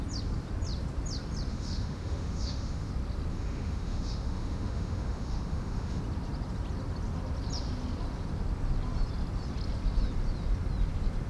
Mariánské Radčice, Tschechische Republik - Martins and Black Redstarts in the Morning
Sunday morning in front of the monestary.
Mariánské Radčice, Czech Republic